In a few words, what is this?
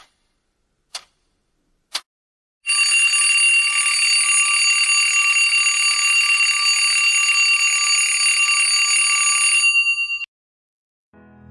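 alarm clock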